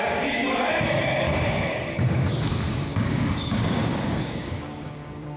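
Basketball bouncing on a hardwood gym floor and being passed and caught, a few sharp knocks that echo in the hall.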